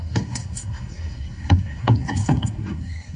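Fishing rod, line and a small freshly caught fish being handled: a few sharp clicks and light rattles, a cluster about halfway through and another near the end, over a steady low rumble.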